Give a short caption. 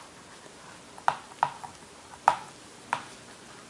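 Dry-erase marker tapping and scratching on a whiteboard as short lines of a circuit diagram are drawn: about seven sharp, irregularly spaced clicks as the tip meets the board, with faint scratching between some of them.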